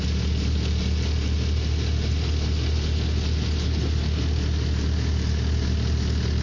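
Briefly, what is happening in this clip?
Mahindra 475 DI tractor's diesel engine running steadily, powering a barley thresher, with the thresher's drum and blower running and grain rushing through the machine.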